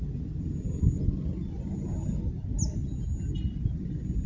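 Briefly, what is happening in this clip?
A steady low outdoor rumble.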